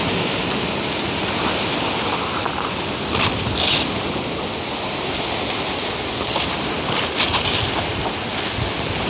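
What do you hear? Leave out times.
Chayote vine leaves rustling close by as young leaves and tendrils are picked by hand: a continuous loud rustle with sharper crackles at irregular moments.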